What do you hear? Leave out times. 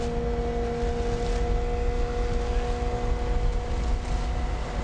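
Bobcat skid-steer loader's diesel engine and hydraulics running steadily under a low rumble.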